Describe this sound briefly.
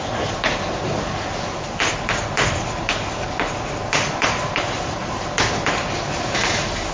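Chalk writing on a blackboard.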